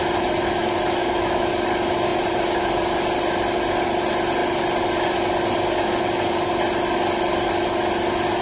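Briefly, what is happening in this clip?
Air compressor running steadily, a constant even hum, supplying air to a paint spray gun.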